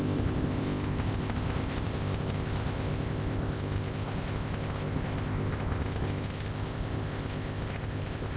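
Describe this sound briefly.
Light aircraft's propeller engine droning steadily in flight over constant wind noise.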